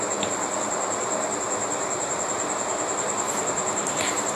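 A cricket trilling steadily, a faint high pulsing note over low room hiss.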